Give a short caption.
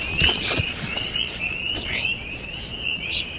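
Chorus of spring peepers: many short, high, rising peeps overlapping without a break.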